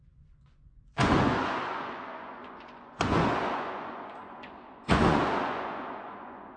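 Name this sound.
pistol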